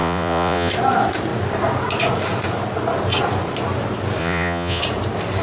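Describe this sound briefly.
Metal fork tines pricking firm amla (Indian gooseberries).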